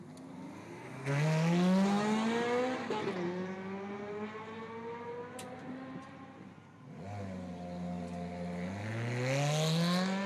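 Two Ferrari F430 V8s pulling away one after the other, each engine revving up sharply and then dropping back at a gear change. The first goes about one and a half seconds in; the second idles briefly and then pulls away near the end.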